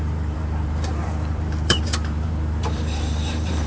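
Volvo Penta marine diesel engine running at a steady idle, with a single click about halfway through. The engine is being run to check a newly fitted exhaust mixing elbow for leaks.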